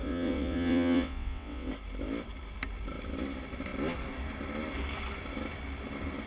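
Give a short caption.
Beta RR 300 single-cylinder two-stroke enduro bike with a full FMF exhaust, ridden on snow. The engine revs up in sharp throttle bursts and drops back between them.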